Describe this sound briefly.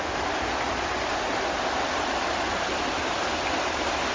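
Water pouring over a stone ledge and churning into white foam: a steady, loud rush.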